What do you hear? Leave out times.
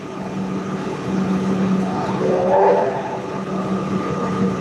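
An electric train passes close by with rolling wheel noise.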